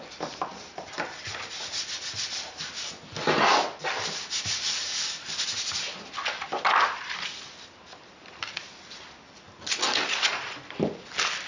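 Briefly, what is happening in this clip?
Sheets of paper and board being slid, handled and rubbed flat by hand on a worktop: irregular swishes and rubbing, with a few sharp knocks scattered through.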